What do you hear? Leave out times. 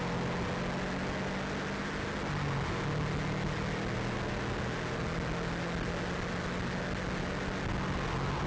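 Subaru Impreza WRX RA's turbocharged flat-four engine with a stainless exhaust, running hard at a fairly steady pitch on track, under a steady rush of wind and tyre noise.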